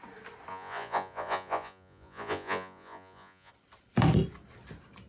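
Manual embossing machine being cranked, the plastic plate sandwich with the embossing folder clicking and knocking as it feeds through the rollers. About four seconds in comes a heavy knock as the plate stack is pulled out and set down on the table, with a lighter knock near the end as the plates are handled.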